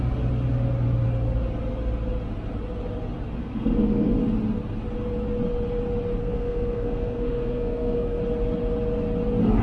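A 1966 Dodge A100's slant-six engine running as the truck drives, heard inside the cab, with a steady whine over the low rumble. It gets louder about three and a half seconds in and again near the end as the truck pulls away.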